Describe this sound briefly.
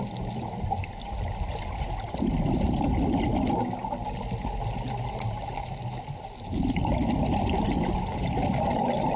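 Scuba diver breathing through a regulator underwater.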